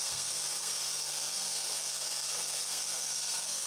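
Mushrooms and a fried egg sizzling in a frying pan, a steady high hiss, with a faint low hum underneath. The pan is running low on fat.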